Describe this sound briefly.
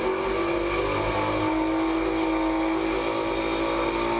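Twelve-rotor Wankel rotary engine running at high revs with a steady, smooth note.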